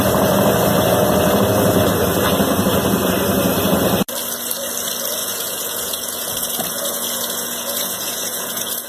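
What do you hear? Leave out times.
Consul Maré Super 10 kg washing machine.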